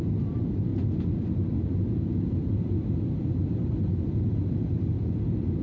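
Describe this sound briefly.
Steady low rumble inside the cabin of an Airbus A320-family airliner climbing after takeoff: jet engine and airflow noise heard from a window seat.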